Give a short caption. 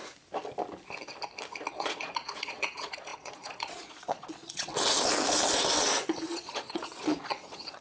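Close-miked mouth sounds of a person eating curry ramen and kimbap: steady wet chewing with many small crunches and smacks.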